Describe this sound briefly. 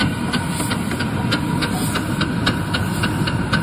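Ride-on miniature live-steam locomotive.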